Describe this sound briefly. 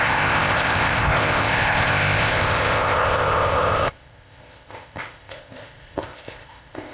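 Craftsman gas pressure washer's small engine running steadily, now that the automatic choke has been put right.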